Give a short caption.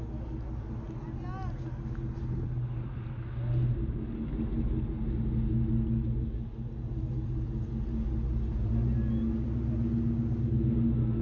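Street sound: a steady low engine drone from vehicles, swelling and easing, with people's voices.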